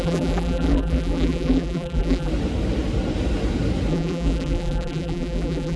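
Steady low rumble of a diesel railcar running along the line, heard from inside the passenger cabin.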